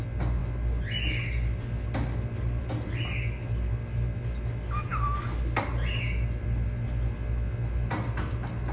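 Lutino cockatiel giving short chirping calls, five spaced out over the stretch, one of them lower in pitch about five seconds in, with a few sharp clicks in between. A steady low hum runs underneath.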